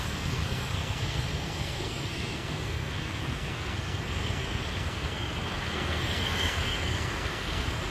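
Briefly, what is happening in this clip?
Steady city street traffic of motorbikes and cars, a constant low rumble.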